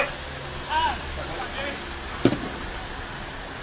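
Voices calling out over a dek hockey game, with a steady background hiss. About two and a half seconds in comes one sharp clack from the play.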